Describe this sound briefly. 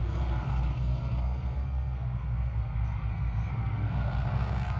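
Several Grumman TBM Avengers' Wright R-2600 fourteen-cylinder radial engines running together just after start-up, a loud, steady low rumble.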